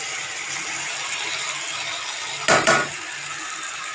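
Two sharp knocks of a kitchen utensil against a kadhai, about a fifth of a second apart, near three seconds in, over a faint steady hiss, as cooked rice is added to tomato masala in the pan.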